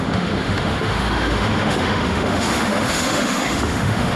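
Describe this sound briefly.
Busy city street ambience: many passers-by talking indistinctly, with scattered sharp clicks of footsteps and a low rumble of traffic and wind on the microphone underneath.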